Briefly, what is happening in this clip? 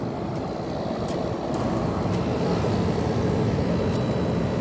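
GE air conditioner running, a steady low hum of its fan and compressor.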